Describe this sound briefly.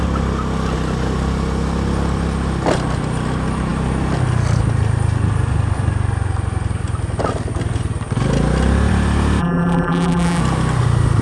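Honda Dio scooter's small single-cylinder engine running while being ridden over a rough track, its note rising and falling again and again with the throttle, with a few sharp knocks from the ride.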